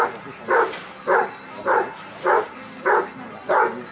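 Briard barking steadily and rhythmically, about one and a half barks a second, at a protection-work helper holding a bite sleeve: the hold-and-bark guarding phase of IPO protection training.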